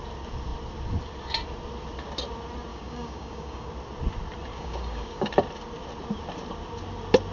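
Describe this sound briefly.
Honeybees buzzing around a hive in a steady hum, with scattered sharp clinks and knocks as a glass feeder jar and its metal lid are handled.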